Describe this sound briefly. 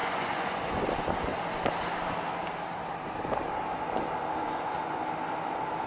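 1930 Graham-Paige's 207-cubic-inch inline six-cylinder engine running as the car drives past. The sound is steady.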